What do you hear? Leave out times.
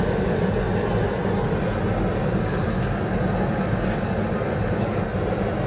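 Gas torch flame burning with a steady low rushing noise while singeing the fur off a dog carcass.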